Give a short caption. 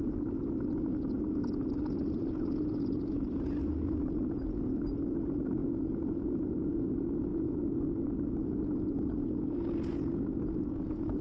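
Steady wind and road rumble on the microphone of a camera riding on a moving bicycle, loud and unbroken, with a few faint brief ticks.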